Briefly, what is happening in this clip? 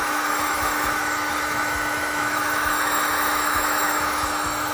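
Electric heat gun blowing hot air steadily to shrink heat-shrink tubing over a crimped wire connector.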